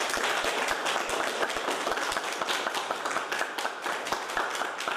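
Applause from a small group of people, clapping steadily with individual hand claps standing out.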